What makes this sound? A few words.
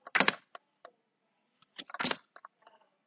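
flashcards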